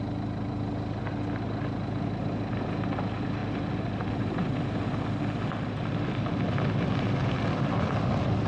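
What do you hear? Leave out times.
A vehicle's engine idling steadily.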